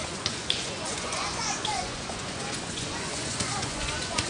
四維公園, Banqiao Dist., New Taipei City - Playground
Many people around the playground
Sony Hi-MD MZ-RH1 +Sony ECM-MS907